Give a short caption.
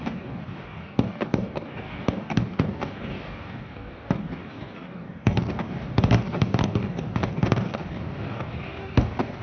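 Aerial firework shells bursting in a display.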